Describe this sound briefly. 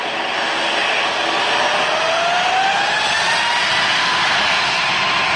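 Boeing 737 MAX 8-200's CFM LEAP-1B turbofan engines running loud on the runway.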